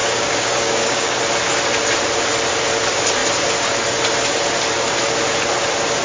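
Steady background hiss with a faint low hum, unchanging, and a single faint click about three seconds in.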